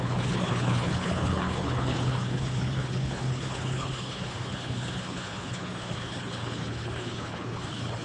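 City street traffic noise with a steady low hum of idling car engines, slowly getting quieter.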